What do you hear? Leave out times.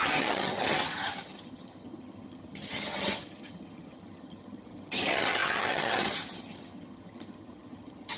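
Small aquarium gravel being scooped from a plastic tub and poured into an empty glass aquarium.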